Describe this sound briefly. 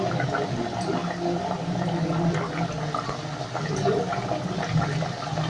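Khasta kachoris deep-frying in a kadhai of hot oil over a low flame: the oil bubbles and sizzles steadily with many small crackles. A low hum comes and goes underneath.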